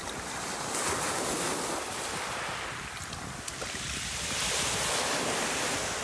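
Wind buffeting the microphone over rushing water that surges in two swells.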